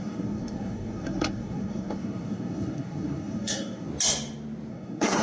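Sharp metallic clanks and knocks on a large Gorton vertical milling machine as it is climbed onto and handled at the head. A small knock comes early, then three loud clanks in the second half, the last the loudest with a brief ring, over a steady low hum.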